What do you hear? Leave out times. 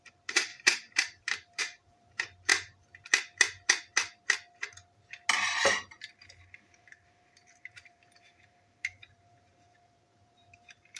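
Small clicks and taps of a screwdriver and hard plastic parts as a model train passenger coach is taken apart by hand.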